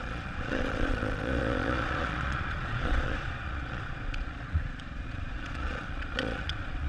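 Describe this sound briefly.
Enduro dirt bike engine running, its revs rising and falling as it rides rough forest singletrack, with wind rumble on a helmet-mounted microphone. Knocks and clatter from the bike hitting bumps.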